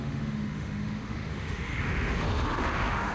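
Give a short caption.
Flatbed tow truck's engine running as it drives away, with a following car.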